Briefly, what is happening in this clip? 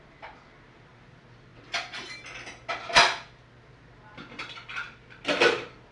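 Plates, bowls and utensils clinking and knocking: a few scattered clatters.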